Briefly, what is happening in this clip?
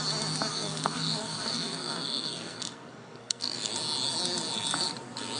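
Haas TM-1 CNC mill's axis servo drive whining with a steady high buzz while the X axis is jogged by the handwheel.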